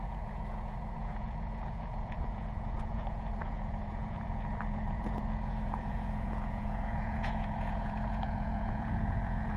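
Kawasaki ZZR1100's inline-four engine running steadily at low speed, with scattered small crackles of gravel under the tyres.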